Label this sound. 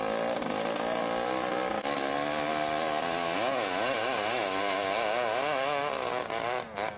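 boat engine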